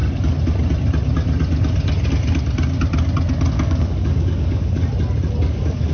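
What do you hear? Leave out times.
A group of Harley-Davidson V-twin motorcycles running at low speed as they ride out in a line, a loud, steady low engine rumble.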